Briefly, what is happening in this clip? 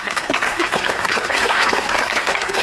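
Crowd applauding: the clapping starts suddenly a moment in and keeps up steadily.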